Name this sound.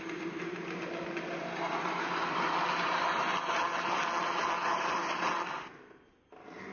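blender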